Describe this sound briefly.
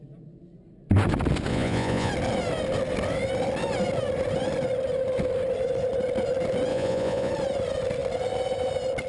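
Air rushing through a pneumatic tube system blown by vacuum cleaners, heard from inside the travelling capsule.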